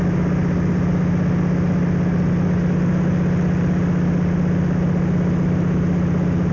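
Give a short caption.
Float plane's engine and propeller running steadily in flight, heard from inside the cabin as a loud, even drone with a strong low hum.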